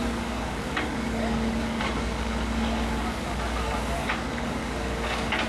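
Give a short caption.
Komatsu WB93R backhoe loader's diesel engine running steadily while the backhoe digs, with a few short, sharp clacks scattered through.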